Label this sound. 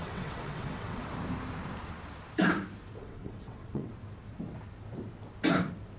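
cough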